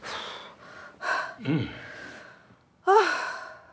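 An older woman breathing hard with gasps and sighs of effort, with a short, loud groan falling in pitch about three seconds in.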